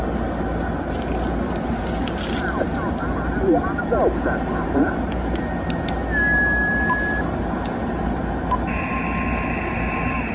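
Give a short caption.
Icom IC-705 HF transceiver receiving on its speaker while being tuned up the 40-metre band toward the phone portion.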